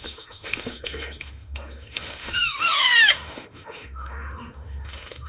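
Alexandrine parakeet chicks giving harsh food-begging calls, a quick loud series of squawks a little before halfway, with softer calls after it. Wing flutters and scuffling on the tiles around the calls.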